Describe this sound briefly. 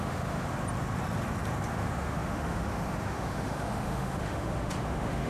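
Boda boda motorcycle riding along at steady speed: an even engine and road rumble with wind noise.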